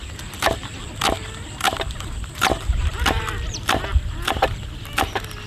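A knife chopping vegetables in steady, sharp strokes, about three every two seconds.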